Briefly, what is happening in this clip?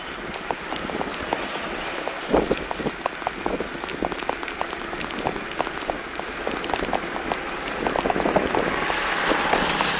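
Mountain bike rolling along a paved road, heard from a camera riding on the bike.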